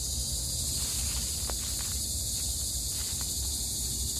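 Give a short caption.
Loud cicada chorus: a steady, high-pitched drone that swells and fades in pulses.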